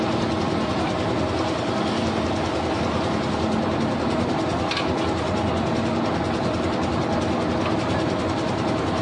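A concrete mixer's engine running with a steady drone. A shovel scrapes briefly in loose crushed stone about four and a half seconds in.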